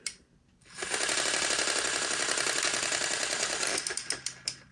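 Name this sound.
wind-up toy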